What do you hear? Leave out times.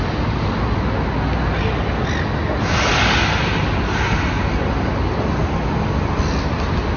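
City street noise: a steady rumble of traffic.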